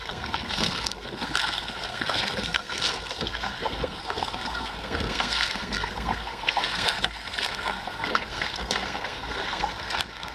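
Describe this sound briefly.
Choppy sea splashing and slapping irregularly against a sea kayak's hull as it paddles through rollers, with wind rumbling on the microphone.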